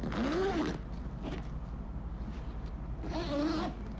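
Zip on the front pocket of a Hugo Boss cow-leather laptop bag being pulled, in two short zips. One comes about a second in and the other near the end, each about half a second long with a pitch that sweeps up and back down.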